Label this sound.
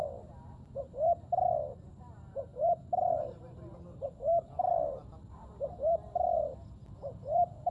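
dove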